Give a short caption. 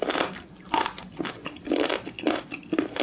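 Close-miked eating sounds: many irregular wet crunches and clicks of chewing raw seafood and pickled ginger.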